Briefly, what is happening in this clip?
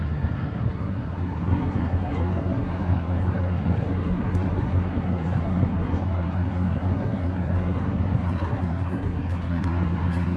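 Steady cabin noise of a Boeing 737-800 in flight: the drone of its CFM56 turbofan engines and rushing air, mostly low rumble. Faint steady tones come and go, and the sound shifts in character a couple of times.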